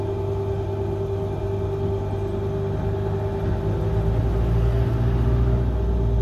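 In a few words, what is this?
machine hum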